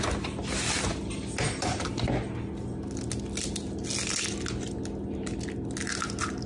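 Eggs being cracked into a plastic bowl: several sharp taps of shell on the rim, the loudest about two seconds in, followed by small crackling of shells being pulled apart.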